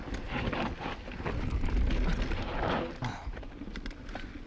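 Mountain bike descending a dirt trail: tyres rolling over dirt and stones, with rattling and knocking from the bike over bumps and wind rumble on the handlebar-mounted camera's microphone, loudest about two seconds in.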